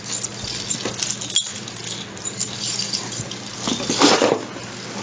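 Costume jewelry handled by hand: beads and metal links of a beaded necklace clinking and rattling lightly, with one sharp click about one and a half seconds in and a louder burst of handling around four seconds in.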